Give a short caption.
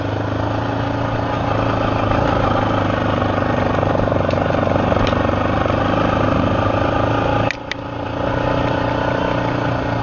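Yamaha sport quad's engine running while being ridden, its pitch rising and falling with the throttle.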